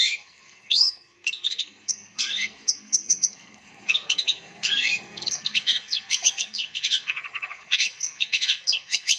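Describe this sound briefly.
Long-tailed shrike singing a fast, nearly unbroken string of sharp chirps, clicks and short whistled notes, many of them quick upward glides, with hardly a pause.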